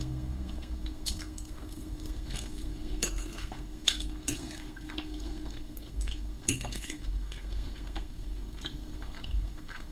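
Close-up mouth sounds of chewing soft, creamy ham and potato gratin: irregular wet smacks and clicks. A fork clinks and scrapes on the plate as more is scooped up.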